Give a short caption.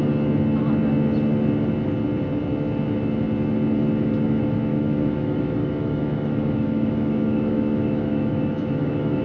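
Airbus A321's jet engines heard inside the passenger cabin, running steadily: a loud drone carrying several steady tones, with a slow beating pulse in the lower tones.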